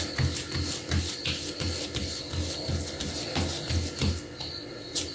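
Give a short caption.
Hands rolling and patting a ball of almond cookie dough against a granite countertop.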